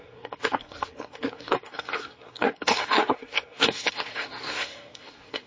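Metal combination wrenches being tilted off their storage rail and handled: a string of irregular clicks and clinks.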